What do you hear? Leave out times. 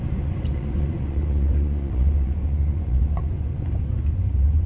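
A spoon stirring curd into pineapple pachadi in a cooking pot, with a few light clinks of the spoon against the pot over a steady low rumble.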